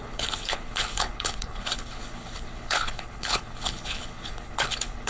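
A deck of Numerology Guidance oracle cards being shuffled by hand: a run of quick, irregular card snaps and slaps.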